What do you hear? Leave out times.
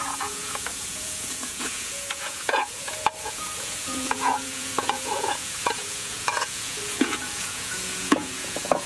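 Diced vegetables and rice sizzling in a hot wok while a metal spatula stirs and scrapes against the pan with scattered clicks.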